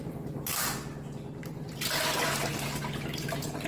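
Milk pouring from a plastic milk packet into a large metal pot of milk: a splashing pour starts about halfway through and slowly tapers off. A short sharp noise comes just before it, less than a second in.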